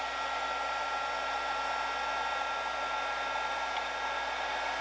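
Handheld electric heat gun running steadily, a rush of blown air with a steady fan whine, blowing hot air onto a battery's temperature probe to trip its high-temperature protection.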